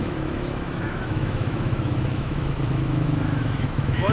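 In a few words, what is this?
crow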